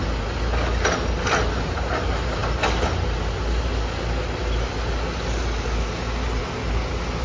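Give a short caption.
Diesel engines of Scania dump trucks and a CASE CX210B excavator running steadily.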